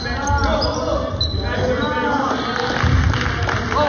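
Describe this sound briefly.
A basketball dribbling and bouncing on a hardwood gym floor during play.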